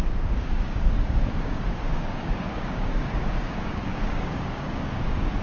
Soundscapes > Nature
Manzanita, 03/2025, windy beach day
A short clip of a windy beach day.
beach, daytime, kids, manzanita, oregon, waves, wind